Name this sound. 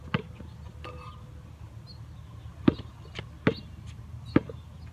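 basketball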